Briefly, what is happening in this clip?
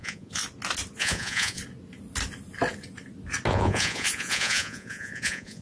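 Small sharp clicks and snaps of a thin 3D-printed plastic brim being clipped with flush cutters and torn off a print-in-place toy.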